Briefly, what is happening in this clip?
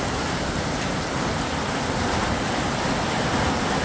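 Heavy rain pouring onto a flooded street: a loud, steady hiss of downpour.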